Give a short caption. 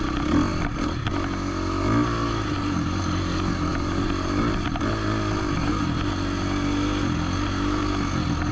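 Husqvarna off-road dirt bike engine running under load while riding, its revs rising and falling with the throttle.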